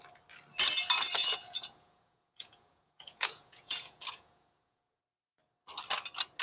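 Air impact wrench hammering in short bursts, the longest about a second, running down the bolts of a coil spring compressor on a front strut, with sharp metal clinks of tools in between.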